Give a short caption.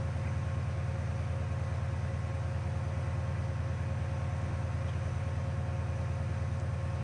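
Class 68 diesel-electric locomotive idling at a standstill, its Caterpillar V16 engine giving a steady low drone with a constant hum on top.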